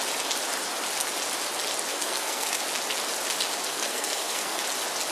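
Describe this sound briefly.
Steady rain falling on a river's surface: a dense, even hiss peppered with the ticks of single raindrops.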